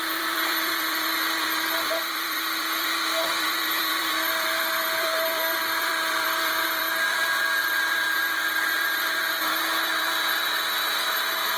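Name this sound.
CNC router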